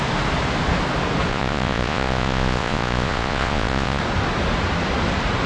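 Wind buffeting the microphone, with low uneven rumbling, over a steady rushing hiss.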